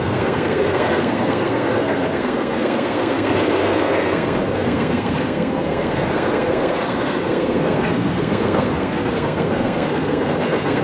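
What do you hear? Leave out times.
Freight train cars rolling past on the rails: a steady loud rumble and clatter of wheels on track.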